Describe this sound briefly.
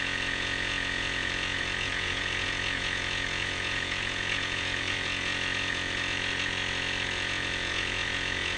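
Radio-controlled boat's motor running, heard from a camera on board, with a steady high whine over a lower engine note.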